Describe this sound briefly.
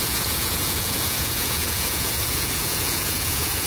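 Small rock waterfall spilling into a garden pond: a steady rush of falling water.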